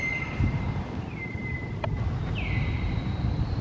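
Repeated high-pitched animal calls, about four, each sliding down and then held briefly on one note, over low outdoor background noise.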